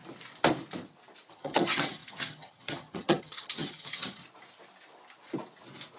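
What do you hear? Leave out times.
Kong Wobbler food-dispensing toy knocked by a dog and toppling on a tile floor: irregular hard plastic knocks and clatters with kibble rattling inside.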